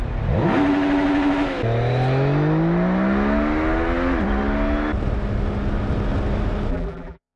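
Yamaha Niken GT's 847 cc three-cylinder four-stroke engine pulling hard through the gears, revs climbing with a drop at each upshift about two and four and a half seconds in, then holding steady at high speed with wind rush on the microphone. The sound cuts off just before the end.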